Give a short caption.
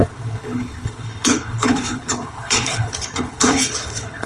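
Metal spatula clinking and scraping against a non-stick frying pan as it loosens the edge of a thin paratha.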